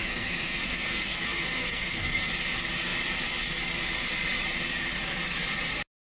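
Steady, even hiss that cuts off abruptly near the end.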